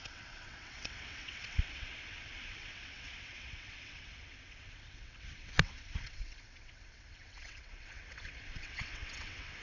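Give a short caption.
Shallow surf washing in over wet sand and shells, a steady hiss of foamy water that swells and eases, with a few sharp knocks.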